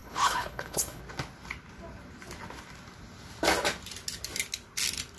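Cardboard power bank box and its contents being handled: short rustling and scraping sounds with light taps, the loudest a little past halfway.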